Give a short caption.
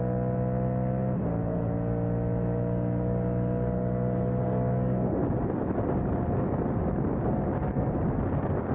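Yamaha motorcycle engine under way: it holds a steady note.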